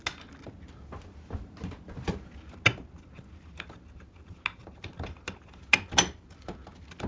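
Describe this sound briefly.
Hands assembling a moped engine: aluminium crankcase, piston and cylinder parts handled and fitted, with irregular metal clicks, knocks and clatter and the rustle of work gloves.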